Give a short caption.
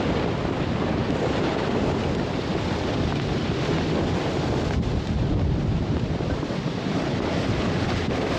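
Wind buffeting the microphone over the rush of sea water along a sailing yacht's hull while it sails under its genoa.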